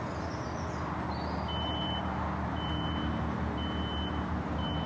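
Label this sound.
machinery engine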